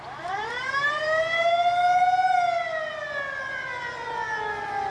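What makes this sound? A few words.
siren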